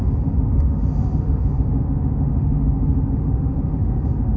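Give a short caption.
Steady low rumble of a car driving at an even speed, engine and tyres on the paved road, heard from inside the car.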